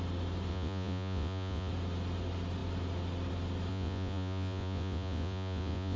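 Cessna 172S single-engine propeller plane in flight: its four-cylinder Lycoming engine and propeller make a steady, unchanging low drone heard in the cabin.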